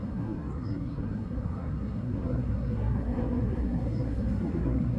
Trams wheels slowly negotiating this tight curve often moan, squeal or screech as they rumble round. It depends on their speed, the weather and temperature and the type of tram. Older one seem more likely to make these sounds but sometime the new one also. This sound can be heard some distance away, from up the nearby hillside for example and is a sonic feature of the area.